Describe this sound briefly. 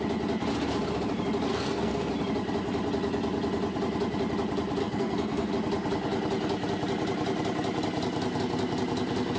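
2005 Honda VTX 1300's V-twin engine idling steadily as it warms up from a cold winter start.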